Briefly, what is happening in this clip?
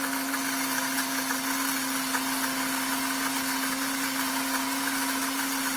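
Pampered Chef Deluxe blender's motor running on speed 7, churning a thick hazelnut-and-cocoa butter.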